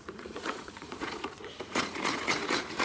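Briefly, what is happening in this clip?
Plastic toy push lawn mower clicking as it is pushed across grass: rapid, irregular clacking of its noise-maker in spurts.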